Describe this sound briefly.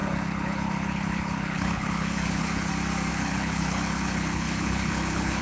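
Small petrol engine of a Kersten K1500 walk-behind implement carrier running steadily, driving a rotating weed brush that scrubs along the kerb and gutter.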